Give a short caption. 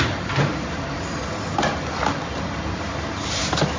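Irregular knocks and clatters, about a dozen spread through.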